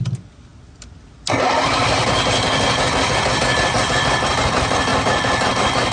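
Onan 4000 Microquiet RV generator, fitted with a replacement carburetor: a brief low hum as the switch is pressed, then about a second and a half in the engine starts abruptly and runs steadily for about five seconds before its sound drops away near the end.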